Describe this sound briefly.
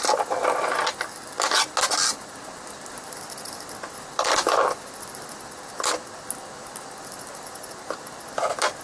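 Threaded steel rods and hex nuts clinking and rattling as they are handled on a wooden bench and set into a steel plate: irregular metallic clicks and knocks.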